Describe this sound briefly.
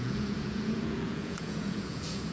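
Road traffic: a car engine running nearby in a steady low rumble.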